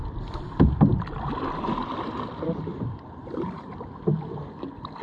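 Water splashing against a small paddled wooden-and-fibreglass outrigger boat as the paddle works in the water, with two sharp knocks about half a second in.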